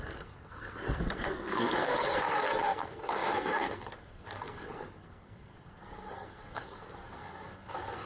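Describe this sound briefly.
Radio-controlled Brutus monster truck driving hard on loose dirt: its motor revs in surges while the tyres scrape and throw soil.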